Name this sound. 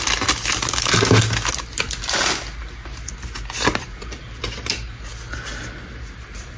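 card pack wrapper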